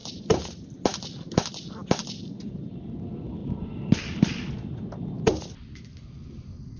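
5.56 mm AR-15 rifle with a 12.5-inch Criterion Core barrel firing a quick series of sharp shots, played back at triple speed. The shots stop about five and a half seconds in.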